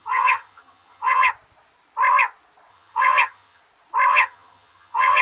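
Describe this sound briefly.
Quail calling over and over.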